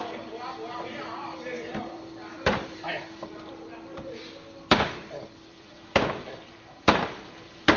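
A heavy long-bladed knife chopping down through a chunk of giant grouper onto a thick wooden cutting board. About five sharp chops land irregularly, a second or two apart, with a steady low hum behind them.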